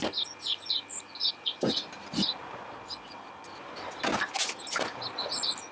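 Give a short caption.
Pine boards being handled and set against each other on a wooden workbench.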